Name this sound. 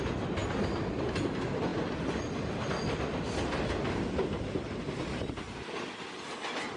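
subway train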